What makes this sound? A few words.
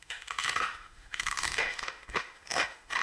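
tortilla chip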